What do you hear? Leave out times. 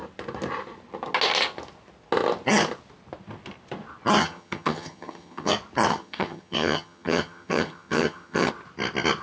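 Pig-like oinking and squealing noises for the toy pigs, short bursts coming one after another.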